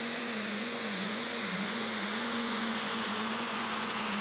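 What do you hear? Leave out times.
Turbocharged diesel engine of an International pro stock pulling tractor at full throttle under load as it drags the sled.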